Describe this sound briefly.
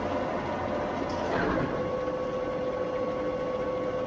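Warner & Swasey 4A turret lathe running under power, its headstock motor and gears humming steadily.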